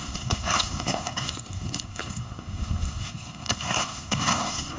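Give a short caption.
Scattered light scuffs and rustles of potatoes being picked out of dry, crumbly soil by hand, with a few sharp clicks standing out.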